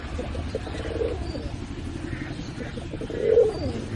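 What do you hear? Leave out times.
Domestic pigeon cooing.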